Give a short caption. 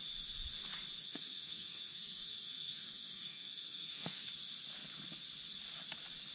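A chorus of insects keeps up a steady, high-pitched drone throughout. Scattered faint taps and knocks sound beneath it.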